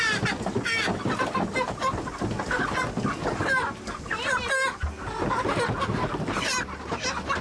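A crowd of Cornish cross broiler chickens clucking and squawking in many short calls one after another, with a longer wavering call about halfway through. The calls are the birds' alarm as they are grabbed by hand.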